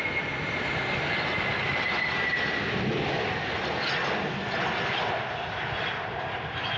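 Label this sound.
jet engine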